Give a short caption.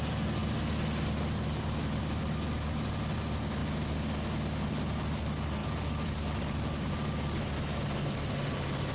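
Single-engine light airplane's engine and propeller droning steadily, heard inside the cockpit.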